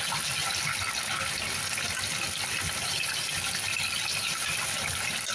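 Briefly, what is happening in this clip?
Sliced tomatoes and whole spices sizzling in hot oil in a stone-coated non-stick pan over high heat, a steady hiss. A few short taps and scrapes of a spatula against the pan come as they are stirred.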